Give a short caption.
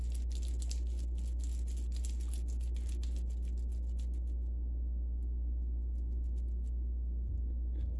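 Hands pressing and rolling a sticky cream cheese, cranberry and walnut mixture into balls in a glass bowl, making faint scattered clicks and crackles, over a steady low hum.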